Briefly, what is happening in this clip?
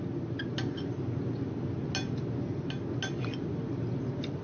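Metal spoon clinking and scraping against a ceramic plate while someone eats, in irregular clusters of sharp clicks with short pauses between. A steady low hum runs underneath.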